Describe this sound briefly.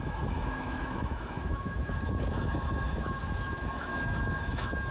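Light rail train passing close by: a steady rumble with a few sharp clicks, and a steady high whine over it.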